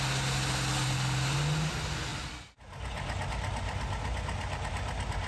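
Diesel farm tractor engine running at a steady high pitch; about one and a half seconds in its pitch rises slightly and the sound fades away. After a brief drop-out, a diesel tractor engine idles at a lower, uneven pitch.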